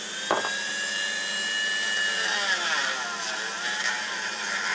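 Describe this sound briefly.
Handheld high-speed rotary grinder with a small grinding stone, switched on with a click and spinning up to a high whine, the pitch dipping and wavering as the stone bears on the steel, grinding the weld seam out of the inside of a tube.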